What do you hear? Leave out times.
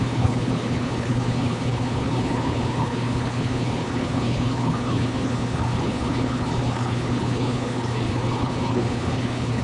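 Aquarium pump and filter return running: a steady low hum under the constant rush of water and bubbles from the outlet pipe.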